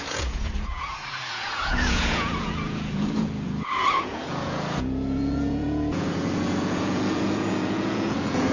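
Film car-chase sound: car engines revving hard with tyres skidding and squealing. The engine note jumps in pitch at each cut, with short squeals about one and a half and about four seconds in.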